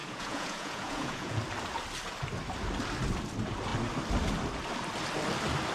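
Steady rushing noise of wind and sea water, with wind buffeting the microphone.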